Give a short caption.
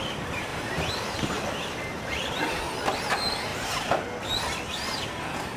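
Radio-controlled off-road trucks racing on a dirt track, their motors whining and swooping up and down in pitch with the throttle, over a background of indistinct voices.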